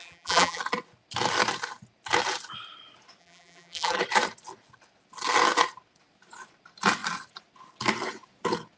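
A knife chopping through crispy air-fried hash-brown potatoes on a wooden cutting board: about ten crunchy cuts at an uneven pace.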